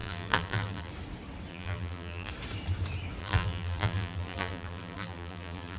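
Scattered light clicks and taps at an irregular pace, the small handling noises of working under a truck beside a plastic drain bucket, over a faint low rumble.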